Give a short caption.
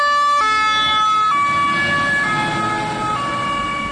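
MAN fire engine's diesel engine running low as it pulls out of the bay.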